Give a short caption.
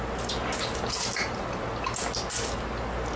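Close-up wet eating sounds.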